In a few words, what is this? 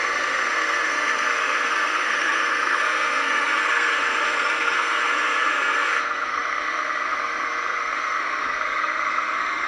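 hydraulic pump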